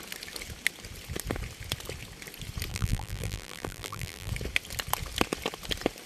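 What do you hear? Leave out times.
Steady rain with many individual drops pattering irregularly on a surface, some close drops louder and sharper than the rest.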